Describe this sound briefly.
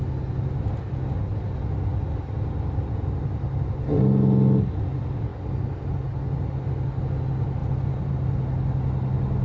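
Semi truck's engine droning steadily, heard from inside the cab while driving.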